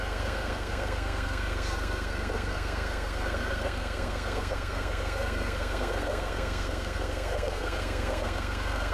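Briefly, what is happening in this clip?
A motorcycle running steadily under way: a low, even engine drone with a thin steady whine above it.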